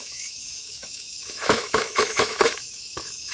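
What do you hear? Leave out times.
Crickets chirping steadily in the night, with scattered clicks and scuffs.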